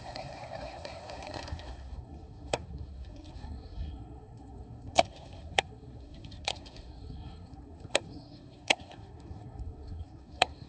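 Fishing tackle being worked: a brief whir of a baitcasting reel at the start, then about seven sharp, irregular clicks from the rod and reel as the lure is twitched.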